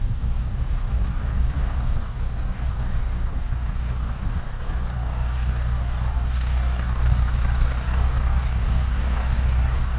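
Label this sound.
aircraft engine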